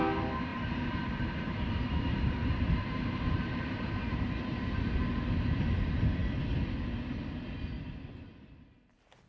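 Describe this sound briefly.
Train horn sounding over the steady rumble of a passing train.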